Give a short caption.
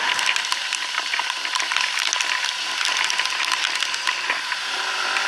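Rain and wind hissing on a helmet-mounted camera while riding a scooter in the rain, with irregular sharp ticks of raindrops striking it.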